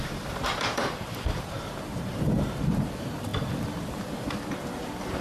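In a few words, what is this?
thunderstorm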